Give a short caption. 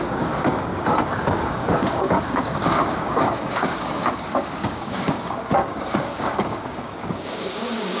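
Er-class 0-10-0 steam locomotive rolling on station tracks, its wheels clattering over rail joints and points. The knocks grow louder and closer together.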